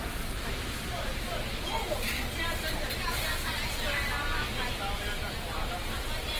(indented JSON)
{
  "title": "Gongzheng Rd., Luodong Township - Restaurant and traffic sound",
  "date": "2017-12-09 09:51:00",
  "description": "Restaurant and traffic sound, Rainy day, Binaural recordings, Sony PCM D100+ Soundman OKM II",
  "latitude": "24.68",
  "longitude": "121.77",
  "altitude": "16",
  "timezone": "Asia/Taipei"
}